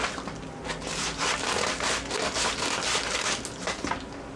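Scissors cutting open a paper mailer envelope, the paper crinkling and rustling as it is handled. It comes as a run of short crisp crackles and snips, busiest in the middle.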